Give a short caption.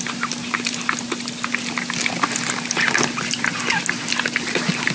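Chihuahua puppies eating soft mushy food from a shallow plastic tray: a faint, steady patter of small wet chewing and smacking clicks, with a few louder knocks against the tray.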